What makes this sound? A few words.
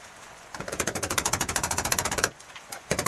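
power drill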